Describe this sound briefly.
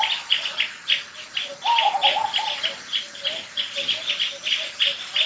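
Birds chirping rapidly and steadily in high, closely repeated notes.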